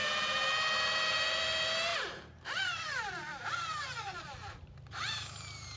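Electric drill with a hole saw cutting into a wooden gate for a lock, its motor whining steadily for about three seconds. It then stops and is run in several short bursts, winding down in pitch after each.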